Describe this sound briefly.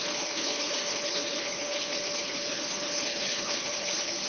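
Stone-cutting saw running steadily as it cuts a block of black fossilized marble: a loud, constant machine noise with a steady hum and a high hiss.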